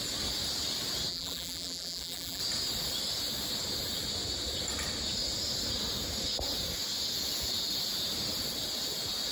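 Steady high-pitched chirring of insects such as crickets over a low background hum, with one sharp tap about six seconds in.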